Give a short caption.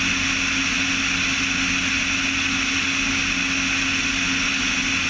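Light aircraft's engine and propeller running steadily in level flight, with rushing airflow over the camera mounted outside on the airframe.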